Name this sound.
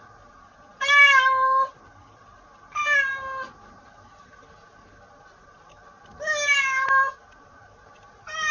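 cat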